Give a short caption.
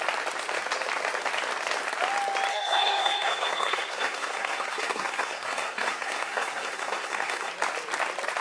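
Concert audience applauding steadily.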